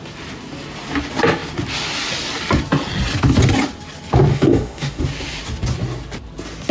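Cardboard box and foam packing being handled on a wooden desk as the boxed unit is lifted out. There is a sharp knock about a second in, a short sliding rustle, a pair of thuds about four seconds in and more knocks near the end.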